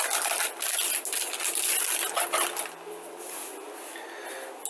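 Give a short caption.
Clear plastic bags of model-kit sprues crinkling and rustling as they are handled, with quick irregular crackles and light clicks of the plastic parts shifting.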